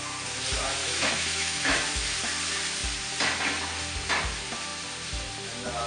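Rump steak searing in olive oil in a very hot frying pan: a steady sizzle with several louder crackles and spits.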